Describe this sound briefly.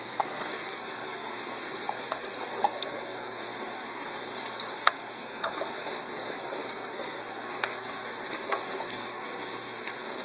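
Steady rush of running water in an aquaponics system's plumbing and tank, with a few light clicks scattered through it.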